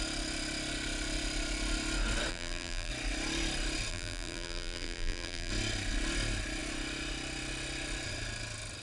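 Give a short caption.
Yamaha TW200's single-cylinder four-stroke engine running under way.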